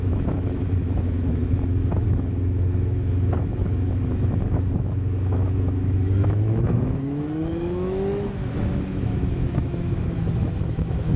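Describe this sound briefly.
Honda CBR600F inline-four motorcycle engine running at steady road revs.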